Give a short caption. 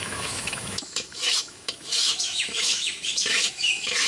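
A metal cooking utensil scraping and clinking against a metal pot of biryani, in a run of short, irregular scrapes with a few sharp clicks.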